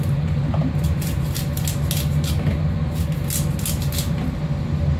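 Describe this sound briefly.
Kitchen knife slicing kernels off a grilled corn cob: a string of short, crisp cuts and scrapes, irregular and in clusters. A steady low hum runs underneath.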